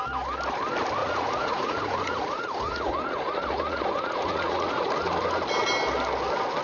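Siren in a fast yelp, its pitch sweeping up and down about three to four times a second, over a low pulsing beat.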